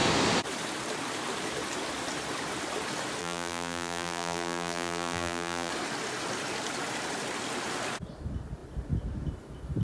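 Loud rush of a waterfall, which cuts under half a second in to the quieter, steady babble of a shallow creek running over rocks. Near the end it cuts again to wind gusting on the microphone.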